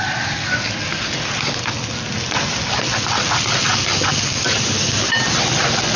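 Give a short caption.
Shredded pickled mustard greens and egg sizzling in a metal wok as they are stir-fried with wooden chopsticks, with scattered sharp clicks of the chopsticks against the pan.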